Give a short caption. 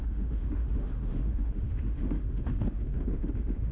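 Wind buffeting the microphone over the rolling and rattling of a mountain bike ridden along a trail, with frequent short knocks from the bike over rough ground.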